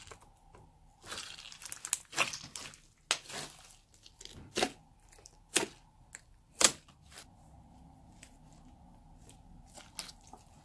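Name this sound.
slime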